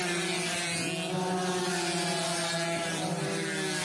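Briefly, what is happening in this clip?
Several two-stroke underbone racing motorcycles revving hard and accelerating as a pack. Their overlapping engine notes climb and drop again and again with the gear changes.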